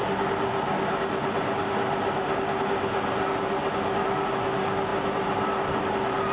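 Brentwood BWS 400-1250 single-shaft shredder running, its cutter rotor turning: a loud, even mechanical noise with a steady hum.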